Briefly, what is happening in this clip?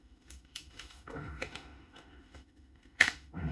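Handling clicks from a plastic sports-drink bottle and its screw cap.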